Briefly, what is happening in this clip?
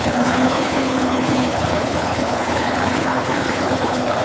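Engine of an old military-style off-road truck running hard as it climbs a muddy trail.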